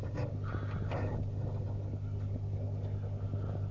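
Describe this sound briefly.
A steady low hum.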